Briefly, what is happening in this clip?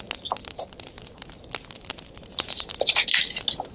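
Paper stickers and cut-out ephemera rustling and crinkling as they are handled and laid on a scrapbook page, with scattered light clicks and taps.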